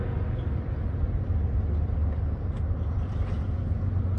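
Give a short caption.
Freight train diesel locomotive's multi-chime air horn blowing for a grade crossing.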